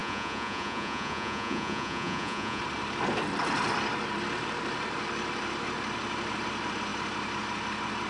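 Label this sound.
garbage truck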